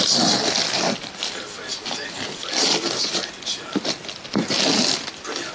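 A cat rummaging in a clear plastic bag, the thin plastic crinkling and rustling in several irregular bursts, with a sharp click about four seconds in.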